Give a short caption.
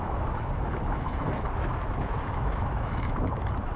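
Strong wind buffeting the microphone over the rush of water, a Hobie 16 catamaran sailing fast in a stiff breeze. The noise is steady and heaviest in the low rumble.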